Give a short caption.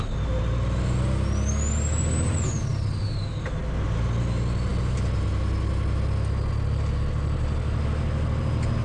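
Heavy diesel dump truck engine under way, its revs climbing and dropping again and again as it shifts up through the gears, with a thin high whistle rising and falling along with the revs.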